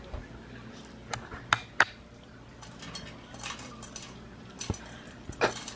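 Candy sprinkles shaken from a small cap, landing on a metal muffin pan rather than on the cupcakes: scattered light ticks and clicks, with a few sharper taps.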